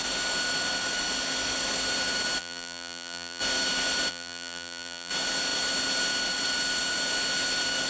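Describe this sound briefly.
Automatic fitting welding machine running with its welding arc lit: a steady hiss with a steady high whine.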